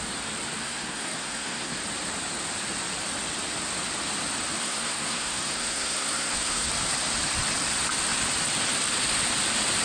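Floodwater rushing over rocks and gravel across a washed-out road: a steady rushing noise that grows gradually louder.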